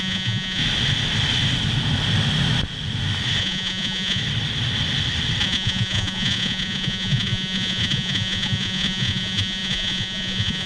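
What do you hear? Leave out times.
Stock Yamaha R6 inline-four sport bike cruising, its engine mixed with steady wind rush on a helmet-mounted camera.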